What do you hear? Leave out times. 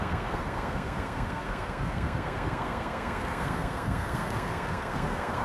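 Steady road noise of a car driving, heard from inside the cabin: tyre and engine hum with a low rumble.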